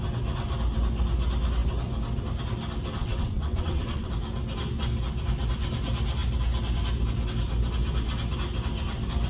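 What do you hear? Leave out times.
Pencil shading on paper over a hard board: a faint, continuous scratching of the graphite as it is stroked back and forth with light pressure.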